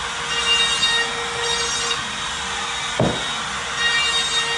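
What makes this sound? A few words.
router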